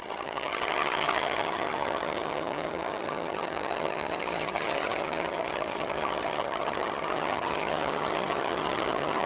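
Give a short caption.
Diesel locomotive running with a train: steady engine and rail noise, with a thin high whine rising slowly in pitch throughout.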